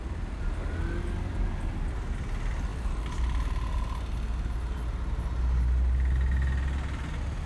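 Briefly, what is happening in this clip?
Road traffic passing: a steady rumble of vehicles.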